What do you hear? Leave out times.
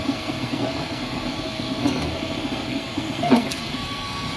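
Ultimaker 3D printer running, its stepper motors driving the print head with a steady whir and a few held tones. A couple of sharp clicks stand out.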